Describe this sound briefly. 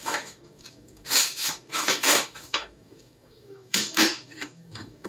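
Small metal parts and hand tools clicking and clinking as a homemade knife-sharpening jig of plywood and metal brackets is assembled, with a screwdriver turning screws into the metal fittings.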